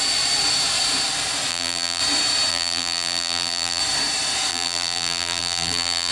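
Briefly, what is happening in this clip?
Ol49 steam locomotive standing with steam hissing steadily from the top of its boiler, a thin high tone running through the hiss.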